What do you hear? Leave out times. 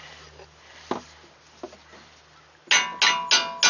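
Hammer striking a steel chisel driven into the front steering knuckle's strut clamp slot to spread it so the old strut can drop out.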